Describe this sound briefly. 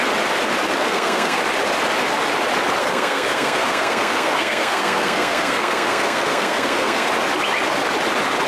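Steady rushing of a forest stream.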